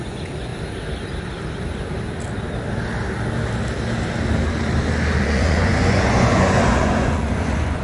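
A vehicle driving past on the street: engine and tyre noise swells to a peak about six to seven seconds in, then fades, over a steady background traffic hum.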